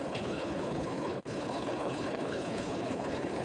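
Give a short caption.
Boxcars of a Norfolk Southern freight train rolling past, a loud, steady noise of steel wheels running on the rails.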